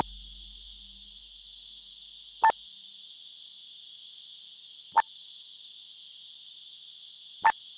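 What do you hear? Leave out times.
A steady high insect trill, like crickets chirping.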